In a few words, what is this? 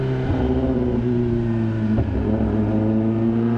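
motorcycle engine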